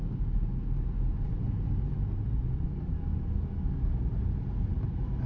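Steady low rumble of road and engine noise heard from inside a moving car's cabin, driving on a wet road.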